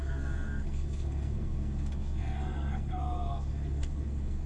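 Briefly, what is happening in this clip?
Tractor engine running steadily while pulling a hay rake, heard from inside the cab as a deep, even drone.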